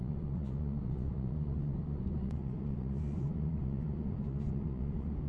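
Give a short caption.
Steady low roar of engine and air noise inside the cabin of an Airbus A350-900 airliner.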